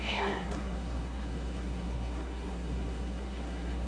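A quiet pause picked up by a lecture microphone: a faint whispered breath in the first second, then only a steady low electrical hum.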